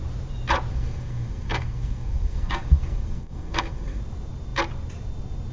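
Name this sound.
clock ticking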